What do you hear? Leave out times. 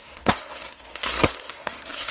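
Consumer aerial fireworks going off: about a dozen sharp bangs at uneven intervals, with crackling and fizzing between them.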